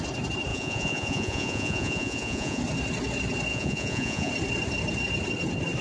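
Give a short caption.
Class 40 diesel locomotives' English Electric 16-cylinder engines running with a steady rumble, over which a steady high turbocharger whistle holds without change.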